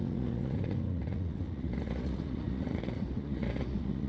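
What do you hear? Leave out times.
Yamaha RX-King 135 cc two-stroke single-cylinder engine pulling under way, recently rebuilt after seizing.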